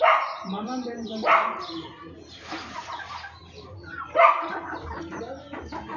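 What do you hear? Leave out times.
Flock of young aseel chickens clucking and calling.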